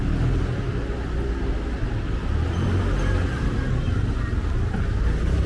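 A motor vehicle's engine running close by, low and steady, getting louder as it approaches.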